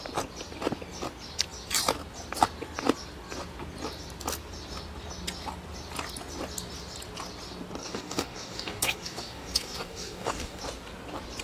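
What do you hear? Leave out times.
A person chewing and biting food close to the microphone: irregular crunching clicks, sometimes several in quick succession, over a steady low hum.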